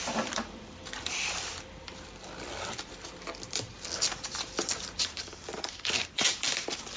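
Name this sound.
plastic wrapping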